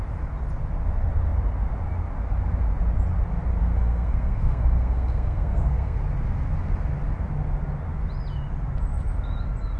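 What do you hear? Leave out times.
A steady low rumble with a few faint, high bird chirps scattered through it.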